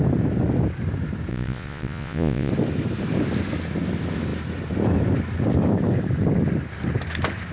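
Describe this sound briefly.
Wind buffeting the microphone in strong gusts over a Hummer H1's V8 engine running as the truck crawls through a snow-banked creek.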